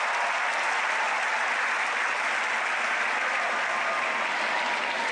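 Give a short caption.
Ballpark crowd applauding and cheering in a steady wash of clapping and voices, right after a ground-ball out.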